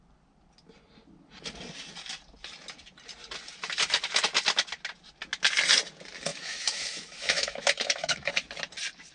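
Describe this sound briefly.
Cabbage leaves torn by hand into a metal pot of rice: crisp ripping and crackling in irregular bursts.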